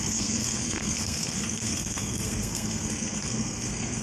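Oil sizzling steadily on a tava griddle as coated mushrooms fry, with faint crackles and one sharper click about a second in.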